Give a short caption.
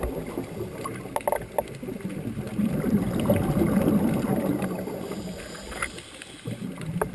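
Scuba diver's regulator exhaling, heard underwater through a camera housing.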